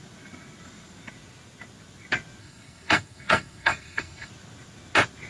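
Plastic squeegee scraping paste across a silkscreen stencil on a small board, making about half a dozen faint, sharp, irregular clicks that start about two seconds in.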